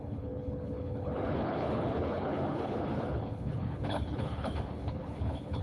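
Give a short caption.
Double-decker bus on the move heard from the upper deck.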